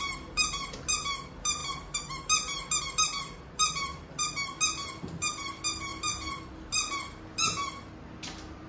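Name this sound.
squeaky toy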